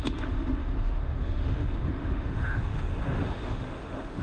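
Wind rumbling on a GoPro's microphone during a bicycle ride along a road, with the steady noise of traffic and tyres, and a quick run of sharp clicks right at the start.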